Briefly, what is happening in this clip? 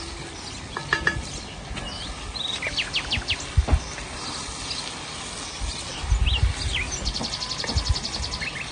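Shredded cabbage frying in a large black pan over an open fire while a metal spatula stirs and scrapes through it, with birds chirping and singing throughout.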